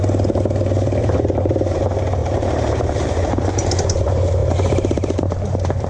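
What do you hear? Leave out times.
Electric gel blaster firing on full auto.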